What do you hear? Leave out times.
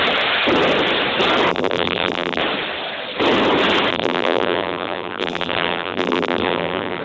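Fireworks going off at a burning falla: a loud, dense, continuous crackling rumble.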